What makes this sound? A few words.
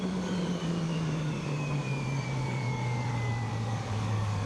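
gas turbine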